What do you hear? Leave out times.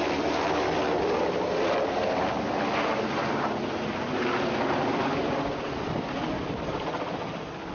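An aircraft flying low overhead.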